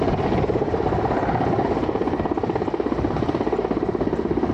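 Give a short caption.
Two military helicopters, a Mi-24 attack helicopter and a Mi-8-family transport helicopter, flying by together: a steady, rapid beat of their main rotor blades.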